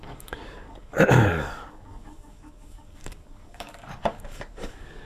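Small knocks, clicks and rustles of things being handled on a workbench, with a breathy sigh about a second in.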